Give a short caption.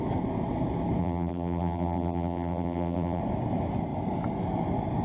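Steady low roar of a lit propane forge's burner.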